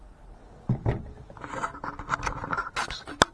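A fixed-blade knife being handled and set down on a tabletop: a knock about a second in, then scraping and rustling, and two sharp clicks near the end.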